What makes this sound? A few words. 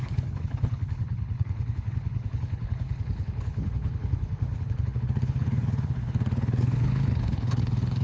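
ATV engine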